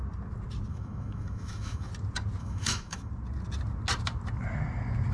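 Plastic Z06-style front grille and its small clip-on brackets being handled: a scatter of sharp plastic clicks and taps, the loudest about two and a half seconds in and another about a second later, over a low steady rumble.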